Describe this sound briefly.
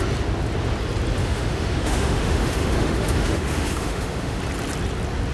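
Steady rushing of flowing stream water around a wading angler.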